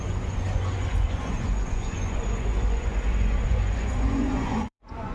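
Steady low rumble and hiss of background noise, with a sudden brief dropout about four and a half seconds in.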